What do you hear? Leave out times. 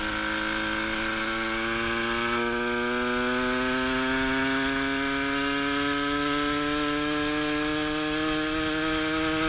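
A motorized bicycle's small engine running under way.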